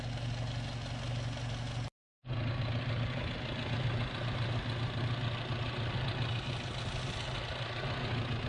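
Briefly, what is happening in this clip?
Alfa Romeo Giulia Super's four-cylinder Nord engine idling steadily.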